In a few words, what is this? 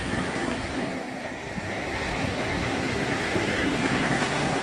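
ocean waves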